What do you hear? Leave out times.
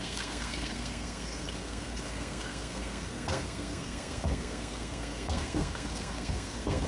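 Chicken curry simmering in a large aluminium pot, with a soft bubbling.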